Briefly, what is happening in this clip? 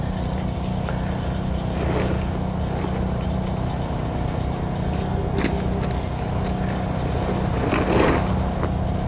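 Steady low hum of an idling truck engine, with a few brief rustles and scrapes as a rolled flatbed tarp and its rubber bungee cords are handled.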